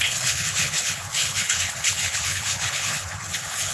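Gloved hand massaging sliced chicken in a tray of wet marinade: squelching and plastic-glove rubbing in irregular strokes, easing off near the end.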